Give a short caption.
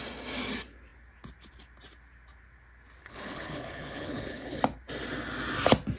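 Pencil tip drawn along a scored seam in painted foam board, a faint scraping rub that re-deepens the slab lines of a mock concrete floor.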